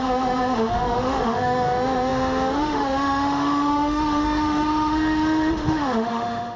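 Chevrolet Chevy touring race car's engine heard from inside the cockpit, running hard at high revs with a fairly steady, slightly wavering pitch. The pitch dips briefly at the start and again near the end, and the sound cuts off suddenly just before the end.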